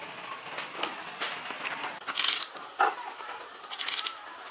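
Clinks and knocks of metal tools and engine parts being handled as an old motorbike engine is taken apart, with two short rattling bursts of fast ticks, about two and a half and four seconds in, and a sharp knock between them.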